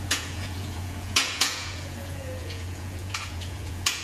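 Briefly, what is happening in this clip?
Metal perforated skimmer scraping and knocking against a large metal cooking pot while rice is stirred and turned, in irregular clinks and scrapes. A steady low hum runs underneath.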